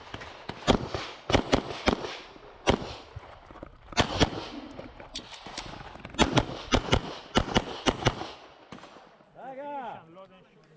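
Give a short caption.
Semi-automatic pistol firing a long rapid string of shots, many in quick pairs, with brief gaps between groups as the shooter moves between targets.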